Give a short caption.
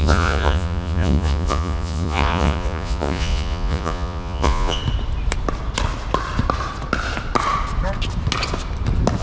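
Pickleball rally: sharp pocks of paddles striking the hollow plastic ball and the ball bouncing on the hard court, in quick irregular succession throughout, with a few brief shouts from players.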